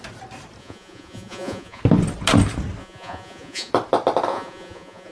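Steel desktop PC chassis of a Dell XPS 8900 being handled and set down on a table: two loud thumps a little past one and a half seconds in, then a quick run of light metallic clicks and rattles.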